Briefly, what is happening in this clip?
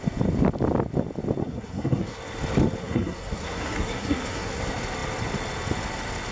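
Outdoor city ambience with a steady traffic and engine rumble.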